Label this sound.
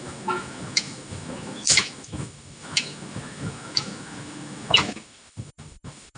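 ticking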